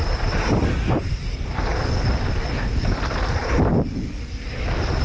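Wind buffeting a camera's microphone while a mountain bike rolls down a dirt trail, with tyre rumble and brief knocks and rattles from the bike over the bumps.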